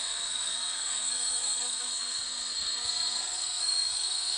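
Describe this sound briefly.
Electric radio-controlled model helicopters flying close by: a steady high-pitched motor and gear whine with rotor whoosh.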